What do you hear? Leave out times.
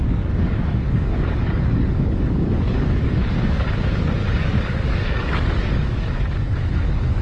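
Wind blowing across the microphone: a steady, loud, low noise with no pitch to it.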